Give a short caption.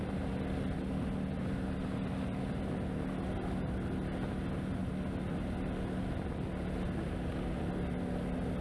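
Harley-Davidson Road King's V-twin engine running steadily at highway cruising speed, mixed with wind rush.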